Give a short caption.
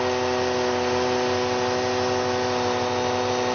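Gas-powered handheld leaf blower running at a steady, unchanging speed.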